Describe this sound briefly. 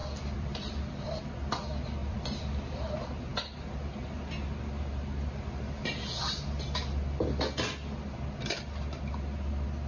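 Metal ladle clanking and scraping against a carbon-steel wok over a high-heat gas wok burner, with a steady low rumble under it. Food sizzles in the oil.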